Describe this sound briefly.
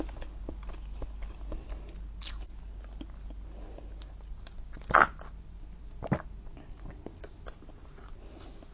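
Close-miked eating of a soft sakura chiffon cake with whipped cream: chewing with many small wet mouth clicks and smacks, and a fork working through the cake.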